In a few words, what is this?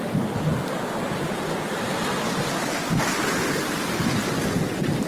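ocean waves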